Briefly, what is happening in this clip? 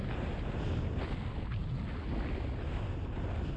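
Wind rushing over a helmet-mounted GoPro microphone as the horse gallops cross-country, a steady loud low rumble of buffeting.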